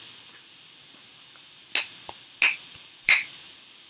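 Three finger snaps about two-thirds of a second apart, each sharper and louder than the one before.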